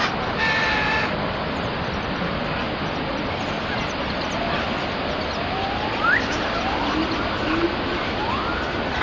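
Small waterfall cascading down a rocky stream bed: a steady rush of water. A few short rising calls sound faintly over it in the second half.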